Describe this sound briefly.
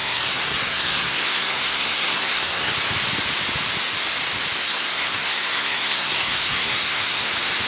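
Heavy rain falling steadily, a dense even hiss.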